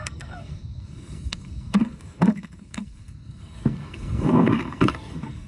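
Handling noise of a 2100 lb single-sided fishing magnet and its rope on a wooden pier rail: a few knocks and thuds, the loudest two about two seconds in, then a rougher scraping rustle about four and a half seconds in.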